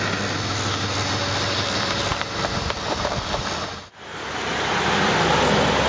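Jeep Grand Cherokee engine running with a steady low hum; then, after a sudden cut about two-thirds of the way in, the SUV pulling away and driving past, its engine and tyre noise growing louder before stopping abruptly near the end.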